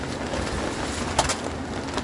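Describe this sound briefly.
Steady rain pattering on a poly tarp overhead, with a few sharp knocks from concrete blocks being set on the wall.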